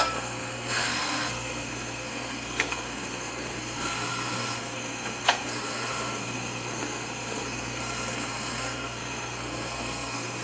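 Taft-Peirce surface grinder running with coolant flowing over a Bridgeport vise's steel jaws. Grinding of the wheel against the jaw is loudest at the very start and again briefly about a second in, then the machine runs with a steady hum, with a couple of sharp clicks.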